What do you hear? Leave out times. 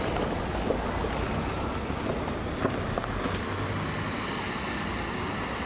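Road traffic on a hill road.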